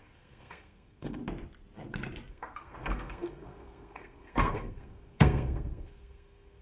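Wooden doors being handled: a run of knocks and clunks, then two louder thuds, the last and loudest about five seconds in, like a door shutting.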